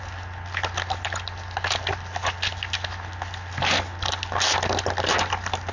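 Foil trading-card pack being torn open by hand: the wrapper crinkles and crackles in a run of short clicks, with three louder rips in the second half.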